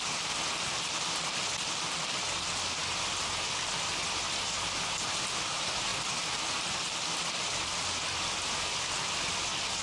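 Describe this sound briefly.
Steady rain falling: an even hiss with faint scattered drop ticks, unchanging throughout.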